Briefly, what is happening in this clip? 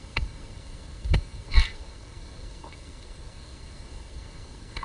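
Underwater sound heard through a camera housing: a faint steady hiss with a scattering of short sharp clicks and knocks.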